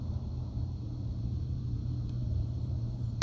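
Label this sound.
click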